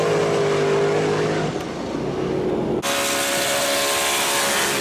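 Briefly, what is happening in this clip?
Turbocharged LS V8 drag car at full throttle in several short cut clips.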